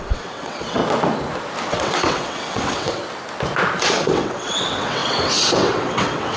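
Footsteps on bare wooden floorboards and debris, a step about every second, with a bird chirping a few times and calling loudly once near the end.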